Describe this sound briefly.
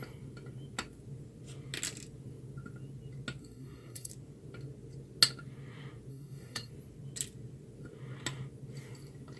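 Diagonal cutters snipping the excess resistor leads off the back of a circuit board.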